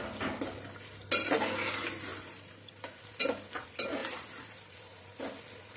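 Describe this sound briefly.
Boneless chicken cubes frying in oil-rich tomato masala in a metal pot, sizzling softly while a long metal spoon stirs them, with several short scrapes and knocks of the spoon against the pot.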